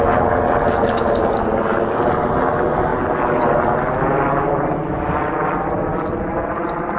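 Helicopter flying low overhead, its rotor and engine loud and steady, fading over the last few seconds as it moves off.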